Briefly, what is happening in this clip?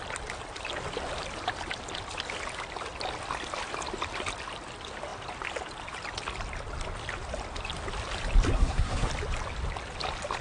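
Water splashing and running.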